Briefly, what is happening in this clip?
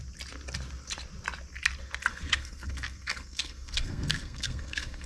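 Micro pig chewing corn kernels out of a metal bowl: a steady run of quick wet clicks and crunches.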